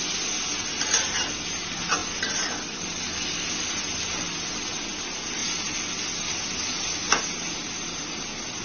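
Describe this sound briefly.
Green beans frying in a stone-coated wok, a steady sizzle throughout.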